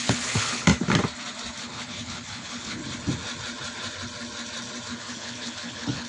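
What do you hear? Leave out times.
Steady low hum of a small motor over a background hiss.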